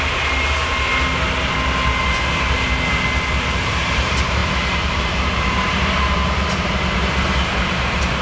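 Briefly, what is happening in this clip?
BNSF diesel locomotive running through the rail yard.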